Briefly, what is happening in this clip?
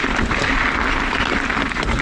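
Mountain bike tyres crunching over loose gravel and rock on a slow climb: a steady gritty noise with frequent small clicks and pops of stones.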